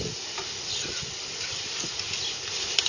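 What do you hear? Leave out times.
Peppers sizzling in hot oil in a stainless steel sauté pan while a spoon stirs them.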